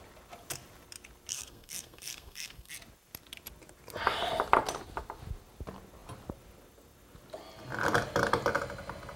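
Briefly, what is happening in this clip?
Light metal clicks and rattles from handling a steel winch cable and the plow-mount hardware.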